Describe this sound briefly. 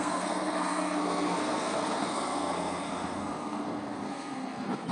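Engine of a Pettibone rough-terrain material handler running and revving up several times as its grapple lifts a load of steel pipes.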